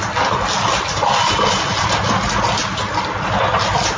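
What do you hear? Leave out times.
Handling noise as hands move items in an opened cardboard box: scattered light rustles and small clicks over a steady low hum.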